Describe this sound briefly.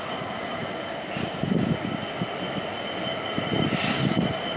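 A Class 66 diesel locomotive hauling a container freight train past: steady train noise with a sustained high whine.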